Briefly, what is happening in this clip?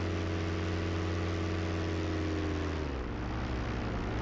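Miniplane paramotor's Top 80 single-cylinder two-stroke engine and propeller running steadily in flight.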